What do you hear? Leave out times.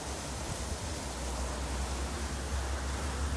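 Automatic tunnel car wash running.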